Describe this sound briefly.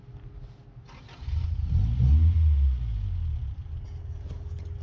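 Off-road truck's engine ticking over low.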